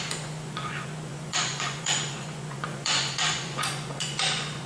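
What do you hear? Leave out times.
A spoon clinking and tapping against a bowl in quick irregular clusters as a chili bean sauce mixture is stirred together.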